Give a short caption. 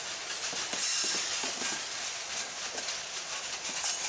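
A long freight train of boxcars rolls past close by, its wheels rumbling and clattering along the rails. High-pitched wheel squeal rises and fades several times.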